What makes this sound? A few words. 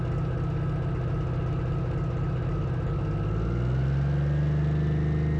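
diesel truck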